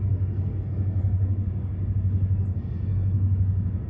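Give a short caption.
Freight cars (boxcars and covered hoppers) rolling past close by.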